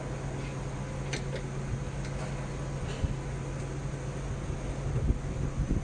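Steady low machine hum, with a few light metallic clicks and, from about four and a half seconds in, irregular knocks as a hex key works a screw on a metal machine fixture.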